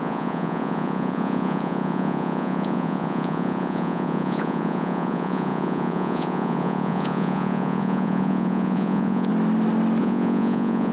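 An engine running steadily, its pitch slowly rising as it grows louder.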